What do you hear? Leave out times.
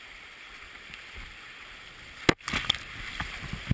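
Creek whitewater rushing around a kayak, with paddle splashes.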